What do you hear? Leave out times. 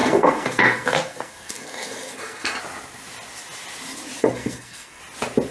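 Wooden rolling pin knocking and rolling on a marble countertop as a starch-dusted ball of dough is rolled out.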